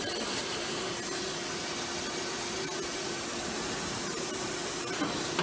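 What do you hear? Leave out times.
The drilling spindle of a DAMA GMDC-3100 CNC drilling and cutting machine bores into metal plate under external mist cooling. The sound is a steady hiss over a steady hum.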